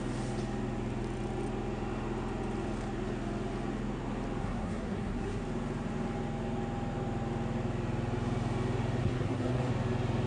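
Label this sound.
motor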